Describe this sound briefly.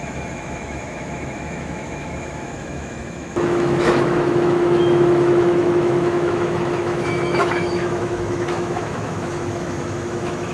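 JR 183 series electric train pulling out of the platform and accelerating past.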